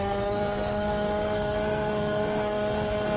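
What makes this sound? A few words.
RC plane motor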